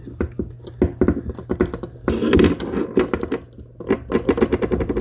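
Irregular small metal clicks, taps and scrapes from a XIKAR XO cigar cutter's housing, screws and blades as it is unscrewed and taken apart, with a denser clatter in the middle.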